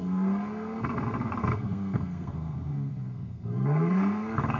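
Toyota Tundra TRD Pro's V6 engine revving through a Carven cut-and-clamp exhaust with the resonator-deleted TRD axle-back, giving a super deep, throaty exhaust note. A brief rev comes first, then a longer rising rev about three and a half seconds in.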